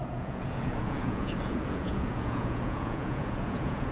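Steady low background rumble, like road traffic, with a few faint light ticks.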